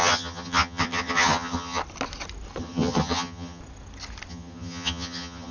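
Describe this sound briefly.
A small cardboard model-car box being opened by hand: flaps and an inner cardboard tray sliding and scraping.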